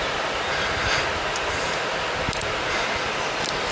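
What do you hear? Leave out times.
The Schwarzwasser river rushing below, a steady noise.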